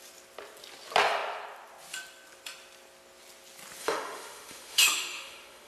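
Bent metal tube pieces of a play-set handle knocking and clanking as their ends are forced together: three sharp clanks with a short ring, the loudest about half a second in and two more near the end, with a few light clicks between.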